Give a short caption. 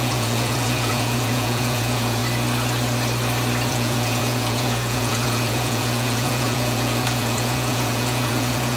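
Aquarium sump pump humming steadily under the rush of water flowing through the filter compartment.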